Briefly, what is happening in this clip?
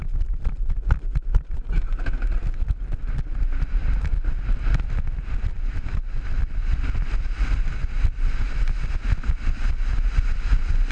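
Luge sled's steel runners hissing and rattling over the ice at speed, with a low rumble of wind and vibration on the helmet-mounted microphone.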